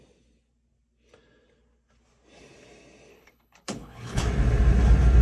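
The oil burner on an old Utica dry-base boiler firing up about three and a half seconds in: it cuts in suddenly, and a loud, steady low rumble builds within a second and keeps running.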